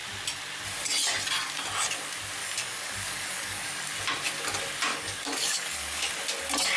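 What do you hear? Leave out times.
Spiced mutton pieces sizzling as they fry in a pressure-cooker pot.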